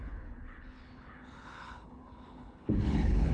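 Crows cawing over a quiet stretch of a film soundtrack, then a sudden loud, deep hit about three seconds in.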